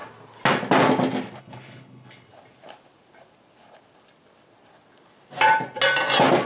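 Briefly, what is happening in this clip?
Steel pulley sheave and red steel pulley head of a wrecker boom being handled and fitted together.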